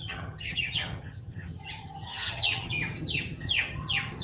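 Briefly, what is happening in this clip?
Small birds chirping.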